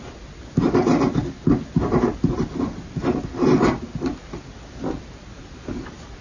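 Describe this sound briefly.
Pen nib scratching on paper as Chinese characters are written stroke by stroke.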